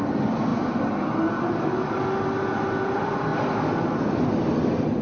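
Overhead crane lifting a WAP-7 electric locomotive body: a steady mechanical hum and whine, louder from the start, with one tone climbing slightly in pitch over the first few seconds.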